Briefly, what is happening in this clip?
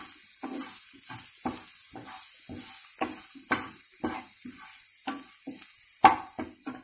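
Diced potatoes, onion and spice powders frying in oil in a nonstick pan, sizzling steadily, while a spatula stirs and scrapes them with frequent light knocks against the pan.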